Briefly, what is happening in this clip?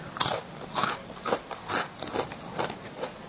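Crunchy rice-crust chips (guoba) being bitten and chewed.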